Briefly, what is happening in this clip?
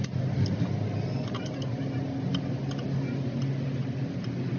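Metal hand tools and sockets clinking against each other and a steel bowl of bolts, in short scattered clicks, over a steady low engine-like drone.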